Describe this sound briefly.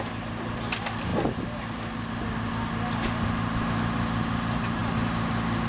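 High-reach demolition excavator's diesel engine running steadily. Several times its grapple tears at the charred wooden roof framing, with sharp cracking and splintering of wood.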